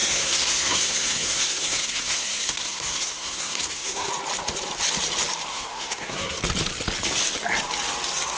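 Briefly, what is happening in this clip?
Mountain bike rolling downhill on a dry, leaf-covered dirt trail: a steady hiss of tyres over leaves and dirt, with a mid-pitched whirr through much of the ride and a few sharp knocks as the bike goes over bumps.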